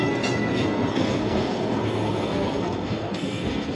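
Electric tram car running along its rails, with a loud rattling rumble from the wheels and the wooden body. A high steady tone sounds over the first second or so.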